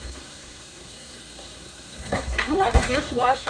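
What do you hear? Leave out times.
Kitchen tap running steadily into a stainless steel sink while dishes are washed by hand, with a few sharp knocks and clinks of a glass bowl and a ceramic mug against the sink.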